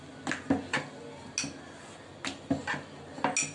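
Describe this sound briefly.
Wooden rolling pin rolling out dough on a plastic board.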